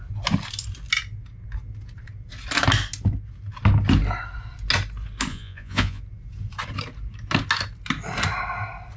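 Gloved hands handling and setting down the brittle, cracked plastic case and parts of an Epson Action Note 660 CX laptop: a string of irregular sharp clicks and knocks, with a short scraping rustle near the end.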